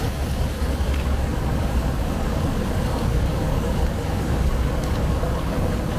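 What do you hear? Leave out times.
City-square ambience: the steady hiss and splash of ground-jet fountains mixed with road traffic and the voices of passers-by. The traffic rumble swells now and then.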